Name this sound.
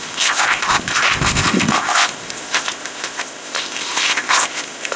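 rustling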